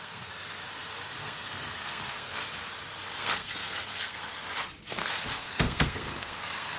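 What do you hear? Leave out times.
Beef slices frying in a wok over a portable gas burner, with a steady sizzling hiss.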